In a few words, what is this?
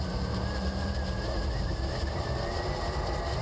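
race car engine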